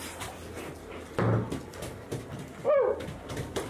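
Scattered knocks and clatter at a table, with a loud thump about one and a half seconds in, and a short pitched vocal cry that dips and rises about three seconds in.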